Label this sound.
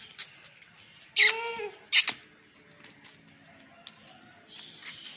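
vocal cry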